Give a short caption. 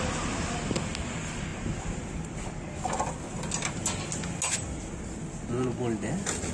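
A spanner clinking on the bolts as a motorcycle's chain guard is unbolted, with sharp metal clicks scattered through.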